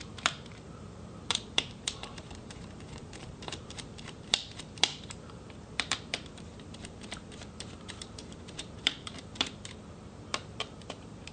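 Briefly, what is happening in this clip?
Small Phillips screwdriver working the screws of a laptop's cooling fan and heat sink loose, with irregular light clicks and taps of the bit, screws and heat sink, over a faint steady hum.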